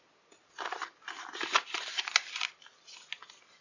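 A folded-paper origami firecracker being handled and refolded, the paper rustling and crinkling with several crisp snaps, as its popped-out inner flap is tucked back in to reset it.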